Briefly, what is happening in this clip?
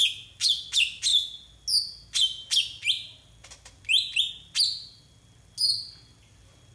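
Kolibri ninja (konin) sunbird chirping.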